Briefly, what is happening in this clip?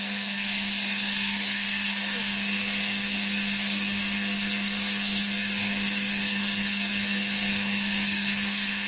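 Spindle motor of a hobby CNC router running steadily at high speed, its bit milling a pocket in a block of foam: a constant hum with a hiss above it.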